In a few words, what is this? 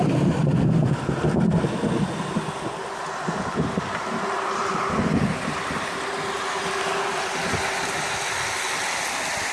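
thunder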